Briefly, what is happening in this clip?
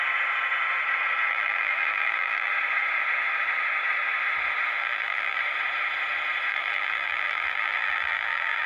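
H0-scale model freight trains running on the layout: a steady hiss of small wheels on metal track and electric motors, with a few faint knocks.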